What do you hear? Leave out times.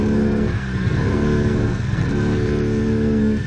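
Two-stroke snowmobile engine revved in short surges, about ten of them, each rising and falling in pitch.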